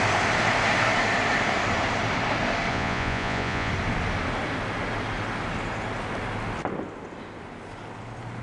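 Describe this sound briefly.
East Midlands Trains Class 222 Meridian diesel multiple unit passing through at speed.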